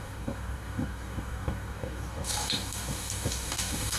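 Whole cumin seeds tipped into hot oil in a kadai, hissing and crackling as they fry, starting a little over halfway through: the tempering (phoron) stage of the dal.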